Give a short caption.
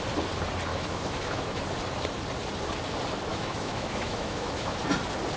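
Steady, even hiss with a few faint scattered crackles, from meat sizzling on a charcoal grill and rain.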